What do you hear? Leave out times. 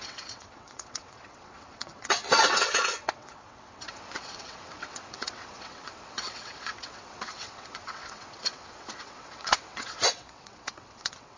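Plastic bag crinkling.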